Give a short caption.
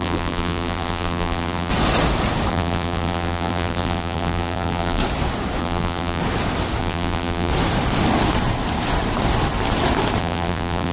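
Heavy rain falling in a steady hiss, with occasional sharp taps close by.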